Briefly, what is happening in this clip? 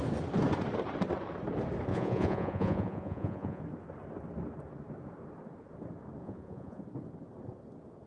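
Thunderstorm: a long roll of thunder with heavy rain.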